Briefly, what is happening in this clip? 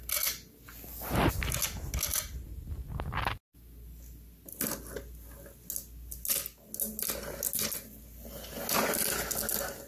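Hands handling a 3D-printed plastic Cybertruck model: scattered clicks and taps as printed parts such as the side steps and bed cover are pressed, fitted and moved.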